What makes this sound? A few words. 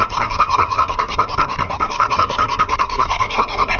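jeweller's saw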